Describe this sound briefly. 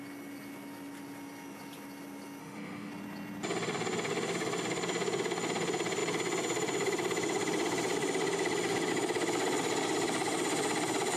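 Mil Mi-8 helicopter's twin turboshaft engines and main rotor running loudly as it flies low. Later the turbine whine falls steadily in pitch with pulsing rotor beats as it winds down.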